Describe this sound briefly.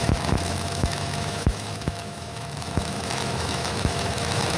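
Stick-welding arc from a 2.6 mm E6013 rod at maximum amperage on a MOSFET inverter welder.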